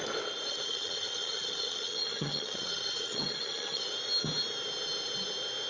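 Steady high-pitched whine of a 1/14 RC hydraulic bulldozer's electric hydraulic pump while the rear ripper is raised and lowered; the whine dips briefly in pitch in the middle as the ripper cylinder takes load, with a few soft knocks about a second apart.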